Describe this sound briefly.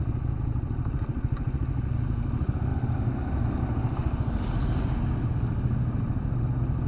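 Small single-cylinder motorcycle engine running steadily under way, heard over steady wind and road noise.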